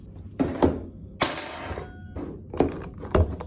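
A clip-lid plastic food container being handled: knocks and thunks as it comes out of the fridge and goes down on a counter, a short scraping rush in the middle, then sharp clicks near the end as the lid's clip latches are worked.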